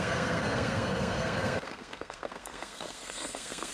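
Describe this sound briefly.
Rain pattering with scattered ticks and crackles.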